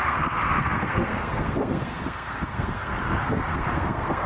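Airbus A330's twin jet engines running loud on the runway after touchdown, a steady rushing sound, with gusty storm wind rumbling on the microphone.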